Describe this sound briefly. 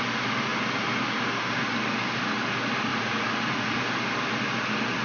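Steady hiss of chicken and sauce bubbling in a wok over high heat, with a faint low hum beneath.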